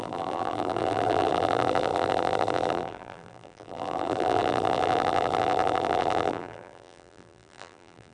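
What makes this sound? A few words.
sewing machine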